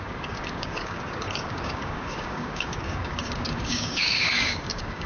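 Snow Peak canister stove's folding metal pot-support arms being swung open by hand: light clicks, then a short, high metallic squeak about four seconds in.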